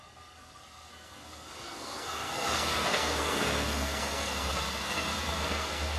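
A level-crossing warning bell rings with a fast pulse at first. From about one and a half seconds in, a red diesel passenger train, an Arriva Stadler GTW, swells in and passes the crossing close by with a loud, deep rumble that drowns the bell.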